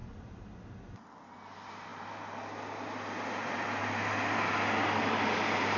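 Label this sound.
car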